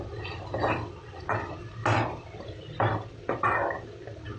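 A metal spoon stirring thick mutton masala in a ceramic-coated wok. It scrapes and knocks against the pan in about six irregular strokes, the loudest about two seconds in.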